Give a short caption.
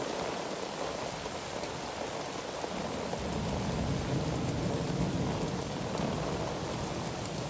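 Heavy rain pouring steadily onto flooded pavement, a constant dense hiss of downpour.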